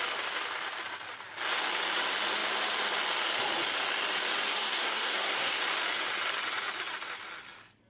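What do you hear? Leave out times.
Ozito JSG 442VK variable-speed jigsaw running with no workpiece, test-running its modified blade holder.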